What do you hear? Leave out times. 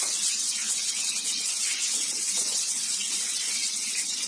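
Pieces of boal (wallago catfish) frying in hot oil in a karahi: a loud, steady sizzle and spatter, with a few light clicks of a metal spatula against the pan.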